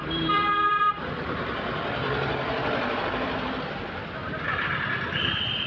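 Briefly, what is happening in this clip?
Busy road traffic of buses and cycle rickshaws with repeated vehicle horns.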